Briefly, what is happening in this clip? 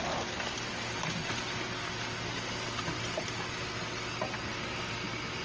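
Hydraulic scrap car baler running steadily as its ram pushes a pressed car bale out of the chamber, with a few sharp clicks.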